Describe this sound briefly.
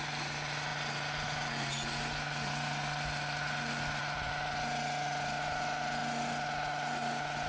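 String trimmer's small engine running steadily, holding one even pitch as it cuts grass along a fence line.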